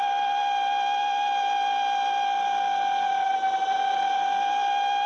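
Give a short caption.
FPV racing quadcopter's electric motors and propellers whining at a steady high pitch over a hiss of rushing air.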